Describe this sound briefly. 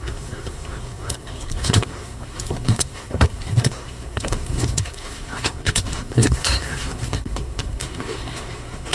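Scattered light clicks, taps and small clinks of a screwdriver and small parts against the plastic case and circuit board of a Yamaha Tenori-On being taken apart.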